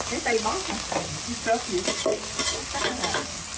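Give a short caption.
Rice, eggs and diced ham sizzling on a steel flat-top griddle while metal spatulas scrape and tap across the hot plate.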